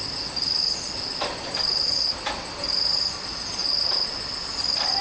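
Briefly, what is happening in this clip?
Insects chirping.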